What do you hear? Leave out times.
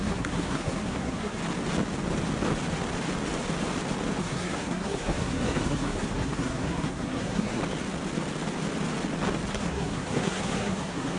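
Steady wind noise on the microphone, an even rushing with no distinct events.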